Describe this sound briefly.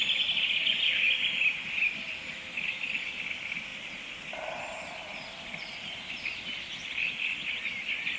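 Songbirds singing in a conifer forest: several birds overlapping.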